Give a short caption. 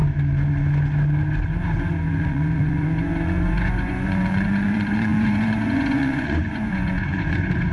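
Peugeot 205 GTi race car's four-cylinder engine heard from inside the stripped cabin, running hard at racing speed.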